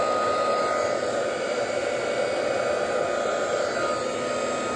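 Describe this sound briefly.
Small mint-green craft heat gun running steadily, blowing hot air: an even rushing hiss with a thin steady whine on top.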